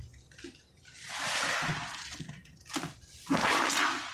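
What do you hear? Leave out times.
Sponges loaded with thick pine-cleaner lather being squeezed by hand. Faint small wet clicks come first.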